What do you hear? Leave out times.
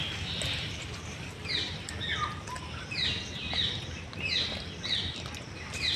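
Birds chirping.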